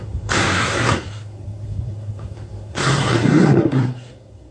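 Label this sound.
power tool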